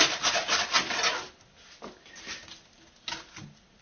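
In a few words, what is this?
knife cutting pastry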